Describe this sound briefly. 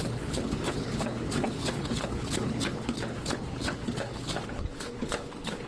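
Commercial stand mixer running, its dough hook kneading a stiff waffle dough studded with pearl sugar: a steady motor hum under constant rapid, irregular clicking and knocking.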